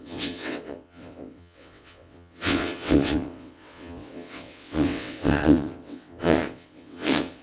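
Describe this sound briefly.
A bifold closet door being worked off its overhead track: repeated knocks, clicks and scraping as the top pivot is pried loose and the door panels are shifted and lifted out.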